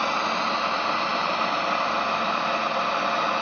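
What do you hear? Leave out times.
Electric water pump of a radio-controlled model fire truck running steadily, with the hiss of water jets spraying from its two roof monitors.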